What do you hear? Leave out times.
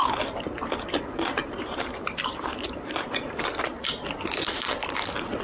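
A person chewing a mouthful of Vietnamese fresh spring roll (gỏi cuốn) with crisp lettuce: crunching in many small, irregular crackles and clicks.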